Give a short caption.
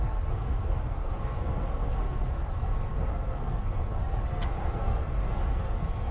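Steady wind rumble on the microphone with road noise from a moving bicycle, unbroken and even in level.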